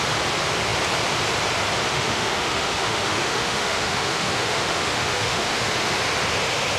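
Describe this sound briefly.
Water pouring over a concrete dam spillway and churning white in the channel below: a steady, even rush.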